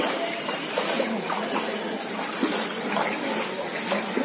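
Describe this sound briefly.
Floodwater in a flooded street: a steady wash of water noise with scattered small splashes, and faint voices in the background.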